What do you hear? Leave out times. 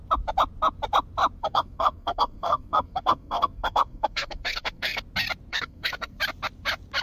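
Chukar partridge calling.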